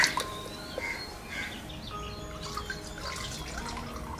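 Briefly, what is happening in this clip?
Water splashing and dripping as whole fish are washed by hand in a pot of water.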